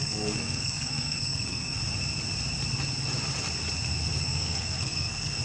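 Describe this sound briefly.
Insects droning steadily, a high continuous whine with no breaks, over a low steady rumble.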